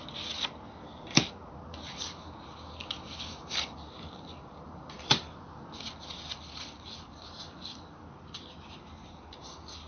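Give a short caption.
Tarot cards being handled and laid out on a wooden table: faint papery rustles and slides.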